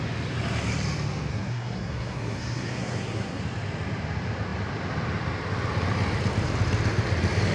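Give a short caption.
Road traffic passing close by: motorcycles, cars and trucks driving past one after another.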